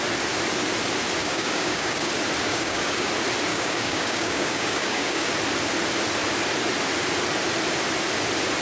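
Heavy monsoon rain pouring steadily on a paved path and garden plants: an even, unbroken hiss that neither swells nor fades.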